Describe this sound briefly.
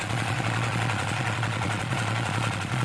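Stationary engine driving a sawmill band saw through V-belts and a pulley, running steadily with a low hum.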